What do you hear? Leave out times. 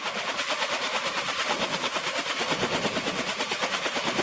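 Kaman K-MAX K-1200 synchropter running on the ground: its two intermeshing rotors beat a fast, steady chop over the whine of its Honeywell T53 turboshaft engine.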